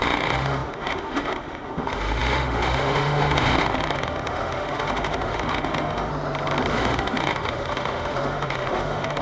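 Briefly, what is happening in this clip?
Jeep Wrangler engine running as it crawls along a wooded off-road trail.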